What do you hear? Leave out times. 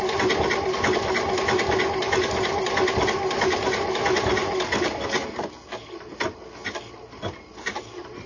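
Electric sewing machine running steadily as it stitches quilt binding.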